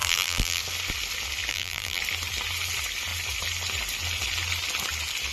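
Raw chicken pieces going into hot oil in an aluminium kadai: the oil bursts into a sizzle at once and keeps sizzling steadily as the meat starts to fry. A couple of soft knocks in the first second as pieces land in the pan.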